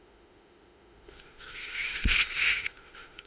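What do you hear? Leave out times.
Dry dead grass and twigs crackling and scraping against a GoPro worn by a cat as the cat moves through the grass. It comes in two spells, the first longer, and each has a sharp knock as the camera bumps.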